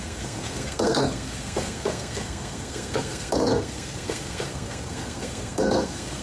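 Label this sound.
wok ladle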